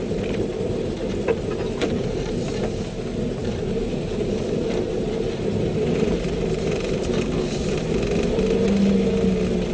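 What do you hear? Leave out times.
A Suzuki Samurai's engine running at low revs, heard from inside the cabin as the 4x4 creeps over a rough dirt track, with scattered clicks and rattles from the body and the ground.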